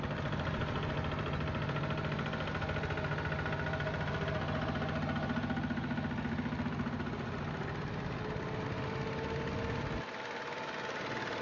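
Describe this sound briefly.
Kubota two-wheel walking tractors' single-cylinder diesel engines chugging under load as they pull rice-laden trailers through paddy mud, getting louder as they come closer.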